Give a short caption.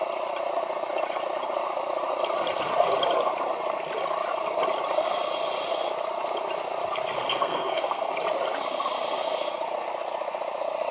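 Scuba regulator breathing heard underwater.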